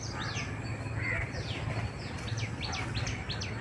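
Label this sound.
bird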